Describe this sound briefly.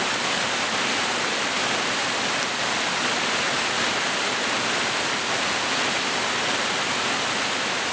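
A small waterfall spilling over a mossy rock face, its water rushing with a steady, even hiss.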